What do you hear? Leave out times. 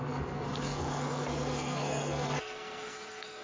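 Steady hum of a kitchen extractor fan over the stove.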